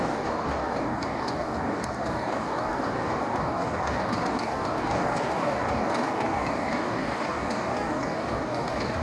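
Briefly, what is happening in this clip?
DRS Class 37 diesel locomotive with an English Electric V12 engine, ticking over.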